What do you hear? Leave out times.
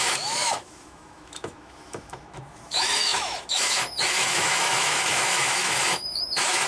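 Power drill running a one-inch hole saw, cutting holes in the boat's helm panel.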